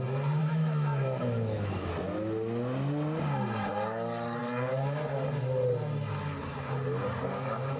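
Ford Sierra rally car's engine revving hard as it drives a bend at speed, its note climbing and dropping several times as the driver works the throttle.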